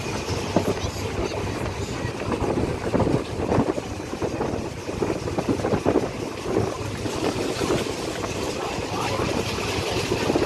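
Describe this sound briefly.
Running noise of a moving passenger train heard from inside the carriage: a steady rumble with irregular rattling and clatter.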